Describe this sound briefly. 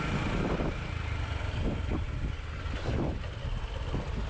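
Bajaj Boxer motorcycle's small single-cylinder engine running at a steady cruising speed, loaded with three riders on a dirt road.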